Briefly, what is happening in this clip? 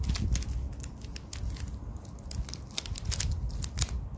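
Plastic 3x3 mirror cube being turned by hand: its layers clack and click in quick, irregular runs of sharp clicks as the faces are twisted.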